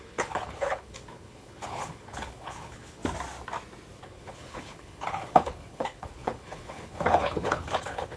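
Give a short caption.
Sizzix manual die-cutting machine being loaded and hand-cranked: scattered clicks and clacks of its plastic cutting pads and platform as the die sandwich is set in place and fed through the rollers.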